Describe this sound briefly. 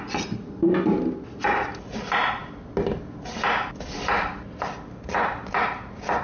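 Kitchen knife cutting vegetables on a wooden cutting board.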